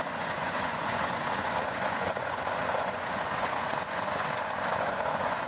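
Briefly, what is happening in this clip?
Ground fireworks (fountains and set pieces) burning together, giving a loud, steady rushing hiss with a fine crackle running through it.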